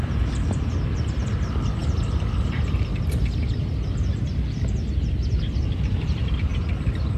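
Outdoor ambience: a steady low rumble with many short, high, falling chirps of small birds calling throughout.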